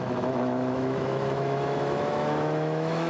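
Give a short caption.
Honda CBR1000 inline-four motorcycle engine under way, heard from on the bike. Its pitch climbs as it revs and drops back suddenly, several times, over a steady rush of wind.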